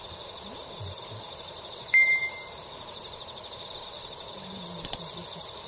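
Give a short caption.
Evening outdoor ambience of insects chirring steadily and high-pitched.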